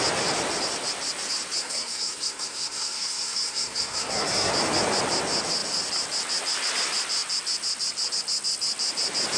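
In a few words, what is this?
waves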